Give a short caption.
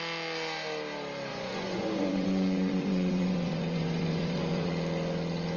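Engine of a portable fire pump running at high revs under load as it pumps water out through the attack hoses.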